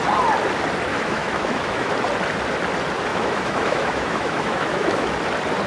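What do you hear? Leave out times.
Shallow stream flowing over rocks, a steady rushing of water.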